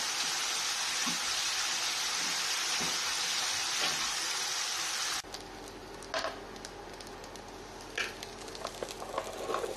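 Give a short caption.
French fries deep-frying in hot oil.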